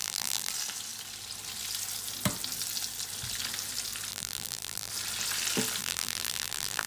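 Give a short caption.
Breaded chicken pieces deep-frying in hot oil in a stainless steel pot.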